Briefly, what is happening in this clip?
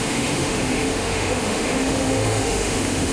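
Heavy rain pouring with a steady hiss while a car alarm cycles through its tone patterns: quick chirps, a run of falling sweeps, a fast up-and-down warble.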